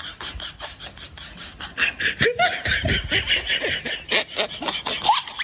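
Men laughing in rapid bursts, growing much louder about one and a half seconds in and cutting off abruptly near the end.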